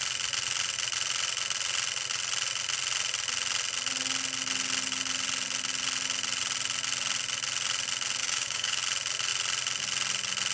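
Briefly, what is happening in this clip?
The relays of a relay-built Nand2Tetris ALU switching so fast while it computes that their clicks merge into one steady, dense, hiss-like buzz.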